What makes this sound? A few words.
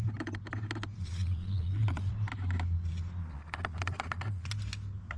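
hand tools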